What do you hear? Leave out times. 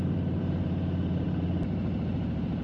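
Motorcycle engine running steadily under way, heard from the rider's seat behind a fairing windshield.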